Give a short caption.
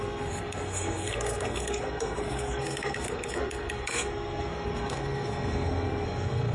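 A spoon stirring coconut milk and curry powder in a bowl, with scattered clinks of the utensil against the bowl.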